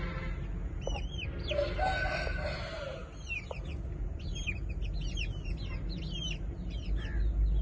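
Aseel rooster giving one brief call about two seconds in, over repeated short high chirps of small birds. A low rumble grows louder near the end.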